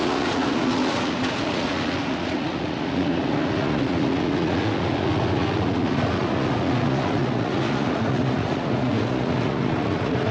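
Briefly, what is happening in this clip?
A pack of stock cars racing at speed on a short oval, many engines running together.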